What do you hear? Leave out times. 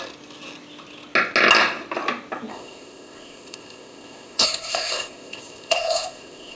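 A steel spoon clinking and scraping against a pressure cooker pot as soft cooked split green gram dal is stirred and scooped, in irregular metallic knocks.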